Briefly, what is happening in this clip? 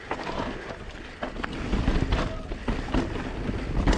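YT Capra Core 3 MX mountain bike riding down a rough trail: steady tyre and trail noise with frequent sharp knocks and rattles as the bike goes over rough ground.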